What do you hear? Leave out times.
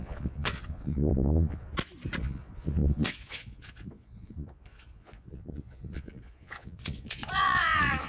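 Sharp, irregular cracks and knocks of a hand tool striking and prying at hard plastic and metal parts.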